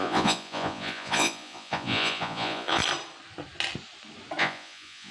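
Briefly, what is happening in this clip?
Irregular metallic clinks and taps of small steel parts and a screwdriver on an industrial sewing machine's metal bed as the needle plate is unscrewed and lifted off, a few of the clinks ringing briefly.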